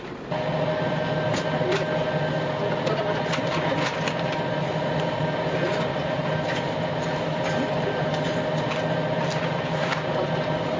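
A steady machine hum of kitchen equipment, starting about half a second in, with scattered sharp taps of a knife cutting butter against a plastic cutting board.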